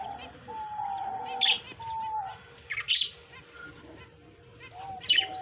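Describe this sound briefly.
Lovebirds chirping: sharp, high calls at irregular intervals.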